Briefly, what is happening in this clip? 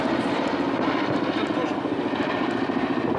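Kamov Ka-52 attack helicopter flying past, its coaxial rotors beating in a fast, steady pulse over the whine and rush of its turbine engines.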